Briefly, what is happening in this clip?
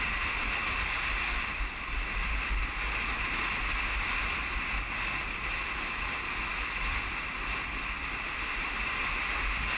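Wind buffeting a helmet-mounted camera during a fast downhill mountain-bike descent: a steady rushing hiss with gusty low rumble.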